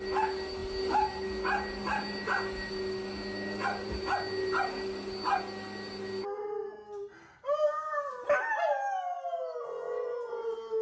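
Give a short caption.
An upright vacuum cleaner runs with a steady hum and whine while a dog barks at it in about nine short yaps.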